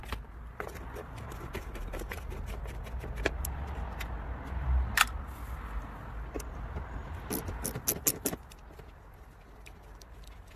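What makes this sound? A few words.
ratchet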